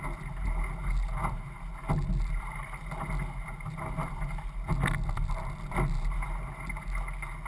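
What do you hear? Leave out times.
Six-person outrigger canoe under way at racing pace: steady rush of water and spray along the hull and outrigger float, with low wind rumble on the microphone and a few sharp knocks.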